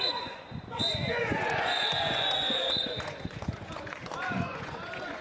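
Referee's whistle blown three times, the last blast the longest, over spectators shouting and calling out, with scattered thumps.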